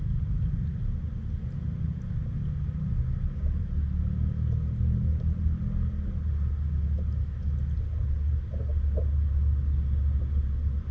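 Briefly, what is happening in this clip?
Steady low underwater rumble of a river's flowing water heard through a submerged camera.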